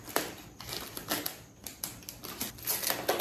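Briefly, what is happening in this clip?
Packing tape and cardboard on a taped parcel being scratched and cut open with a small pointed tool: a quick, irregular run of short scraping strokes.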